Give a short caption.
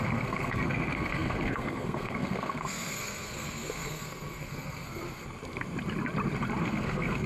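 Underwater noise from scuba divers' breathing.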